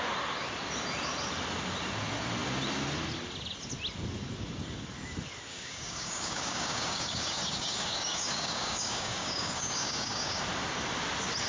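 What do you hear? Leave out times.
Steady outdoor rushing noise with no speech.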